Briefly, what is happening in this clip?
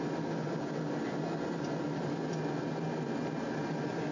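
Steady engine drone heard from inside an aircraft cabin as it taxis, with a constant whine above a low rumble.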